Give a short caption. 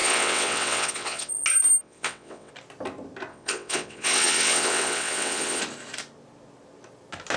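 Wrench work on the sawmill engine's mounting bolts.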